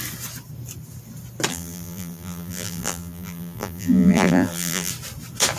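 Scattered clicks and scrapes of a pen being worked against packing tape on a cardboard box, ending in a sharp click, the loudest sound. About three and a half seconds in, a short falling vocal 'hmm' of effort.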